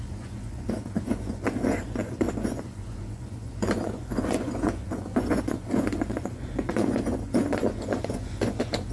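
Pieces of ceramic filter media clinking and rattling against each other and the plastic Bakki shower tray as they are laid in by hand, in irregular runs of small knocks starting about half a second in. A steady low hum runs underneath.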